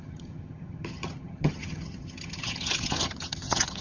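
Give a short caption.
Plastic packaging crinkling and rustling as it is handled.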